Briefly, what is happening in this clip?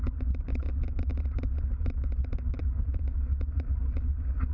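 Mountain bike ridden over dirt farm tracks, heard from a camera fixed to the bike by the rear wheel: a steady low rumble with constant rattling and clicking from the bike and its knobby tyres on the ground.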